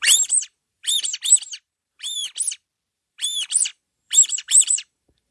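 Scrubbing Bubbles mascot squeaky toy squeezed repeatedly by hand, giving short high-pitched squeaks in quick pairs, about five pairs roughly a second apart.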